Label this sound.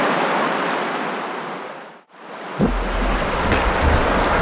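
stream water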